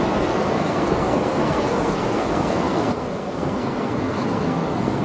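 Steady rush of a creek flowing over rocks, a little quieter from about two and a half seconds in.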